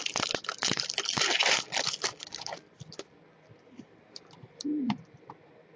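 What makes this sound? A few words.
card wrapper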